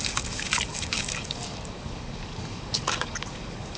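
A person chewing food close to the microphone, with scattered small clicks of a plastic spoon against a plastic food container, over a steady low background noise.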